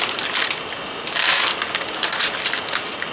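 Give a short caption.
A sheet of carbon paper rustling and crinkling as it is handled, in two bursts.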